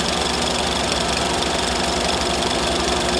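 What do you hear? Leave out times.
A steady mechanical running noise with a constant hum under it, unchanged throughout; no voices.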